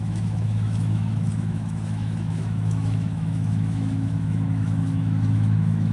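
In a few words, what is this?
diesel locomotive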